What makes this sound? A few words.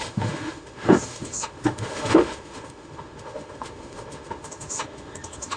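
knock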